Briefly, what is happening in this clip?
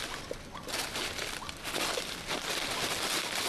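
Dry leaf litter and twigs rustling and crackling under a person's hands as they work the forest floor, with many small irregular snaps.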